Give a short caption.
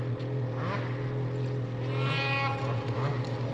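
Snowmobile engine idling steadily close by.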